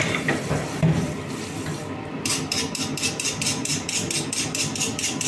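Rhythmic scraping on a large raw fish being cleaned by hand, about four or five quick strokes a second, starting a little over two seconds in. A single thump comes about a second in.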